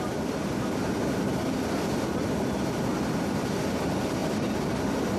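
Steady, even in-flight cockpit noise of an Antonov An-124 Ruslan, the drone of its four turbofan engines mixed with rushing air, unchanging throughout.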